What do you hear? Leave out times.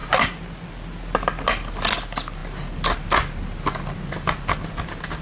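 Hard plastic parts of a mandoline vegetable grater clicking and knocking as its blade inserts are handled and slotted back into the unit: irregular sharp clicks, some louder snaps among them.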